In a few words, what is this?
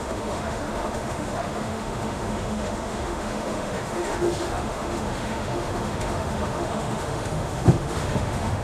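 human voice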